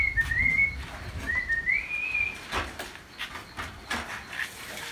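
A high, wavering whistle in several short phrases that step and glide upward, lasting about the first three seconds. After it come a couple of sharp knocks as a wooden board is handled.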